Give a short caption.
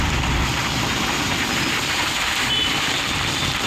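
Heavy rain pouring onto a waterlogged city road, with traffic of buses and autorickshaws driving through the water under a low rumble of engines.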